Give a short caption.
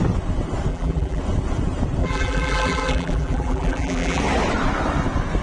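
Steady wind and road rumble of a vehicle moving along a highway.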